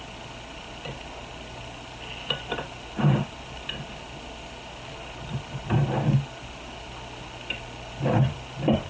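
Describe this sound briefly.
A butter knife prying and scraping at a canning jar's lid seal, with knocks of the glass jar being handled on a wooden table, in short scattered clusters between long quiet stretches with a low steady hum.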